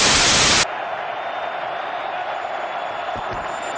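A loud burst of white-noise TV static for under a second, cutting off abruptly. It gives way to a steady stadium crowd hubbub from a televised football broadcast.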